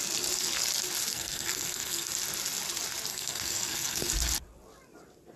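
Pieces of dhoka sizzling and crackling as they fry in hot oil in a kadhai, with a dull knock just before the sizzle cuts off abruptly about four and a half seconds in; a quiet room follows.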